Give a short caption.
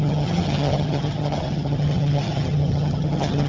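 Demolition derby car's engine revving up and down as the car drives, heard close up from the car itself.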